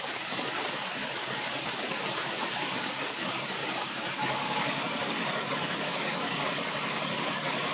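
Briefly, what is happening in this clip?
Large sawmill band saw running and sawing bengkirai hardwood into boards.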